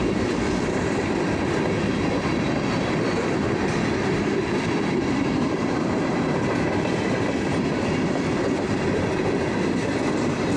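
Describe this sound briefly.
Freight train of tank cars rolling past at close range: loud, steady rumble and clatter of steel wheels on the rails, unbroken throughout.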